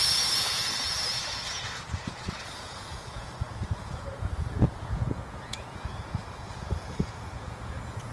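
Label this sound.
RC car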